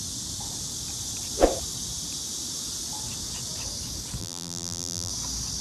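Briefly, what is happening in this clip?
Steady high-pitched chirring of insects.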